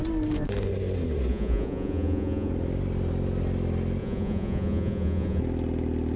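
A vehicle engine running at a steady, unchanging speed, after a short clatter in the first second.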